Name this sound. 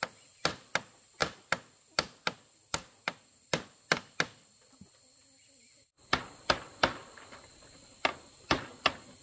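hammering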